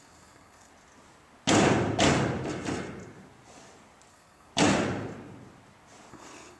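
A horse's front hoof pawing and striking the lowered ramp of a horse trailer: three sharp bangs in quick succession about one and a half seconds in, then one more about four and a half seconds in, each dying away briefly. The pawing is a sign of the horse investigating the ramp or of frustration.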